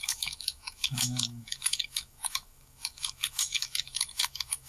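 Typing on a computer keyboard: a quick, irregular run of key clicks as a line of text is typed.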